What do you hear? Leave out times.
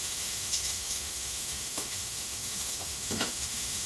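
A steady hiss, with a few light clicks and knocks as chopsticks poke about inside a cardboard smoking box.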